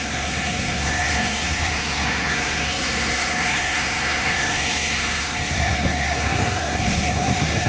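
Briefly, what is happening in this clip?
A hand-held abrasive is rubbed in quick back-and-forth strokes on a steel spear head clamped in a vise.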